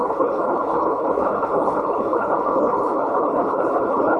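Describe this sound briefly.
Icom IC-7600 HF transceiver receiving the 40 m band in CW mode: steady band-noise hiss, muffled by its narrow 1.2 kHz filter.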